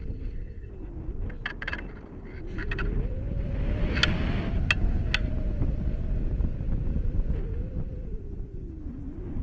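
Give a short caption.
Wind buffeting a selfie-stick camera's microphone in paraglider flight: a loud, unsteady low rumble with scattered sharp clicks.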